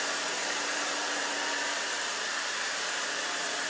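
Hand-held hair dryer blowing on hair, a steady rushing hiss with a constant low hum from its motor.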